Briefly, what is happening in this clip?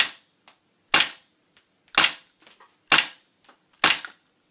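Cybergun/VFC FNX-45 Tactical gas blowback airsoft pistol firing.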